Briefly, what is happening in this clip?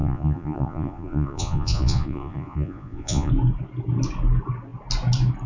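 Sharp computer mouse clicks, scattered singly and in quick runs of two or three, over a low steady hum.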